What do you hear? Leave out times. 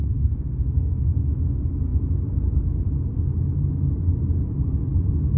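Steady low road and engine rumble of a moving car, heard from inside the cabin.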